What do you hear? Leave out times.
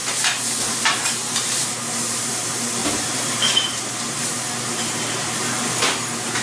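Meat and vegetables sizzling on a flat-top griddle, with a metal spatula scraping and clacking irregularly against the hot plate as the food is turned and chopped. A steady low hum runs underneath.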